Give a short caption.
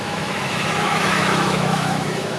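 A motor vehicle passing by off camera.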